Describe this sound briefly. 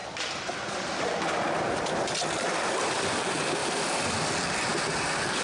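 Skateboard wheels rolling on smooth concrete, with a few sharp clacks of the board being popped and landing on flip-trick attempts.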